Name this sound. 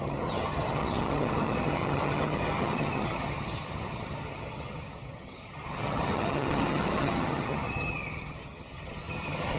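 waves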